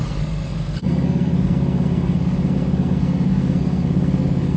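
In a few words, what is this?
car engine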